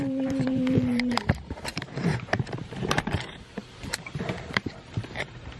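A drawn-out hummed or sung vocal note, slowly falling in pitch, ends about one and a half seconds in. It is followed by irregular clicks and knocks of a camera being handled and screwed onto a tripod's mounting screw.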